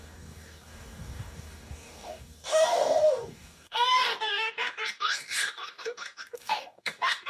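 A woman and a baby laughing hard together in quick, repeated bursts from about halfway in. Before that there is a low steady hum and one brief loud burst.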